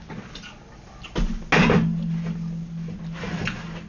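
A single loud, sharp crack of Dungeness crab shell being broken apart by hand, a little under two seconds in, followed by a low steady hum.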